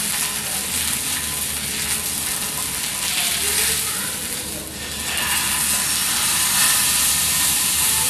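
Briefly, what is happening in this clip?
Pork steak sizzling in hot oil in a steel pan.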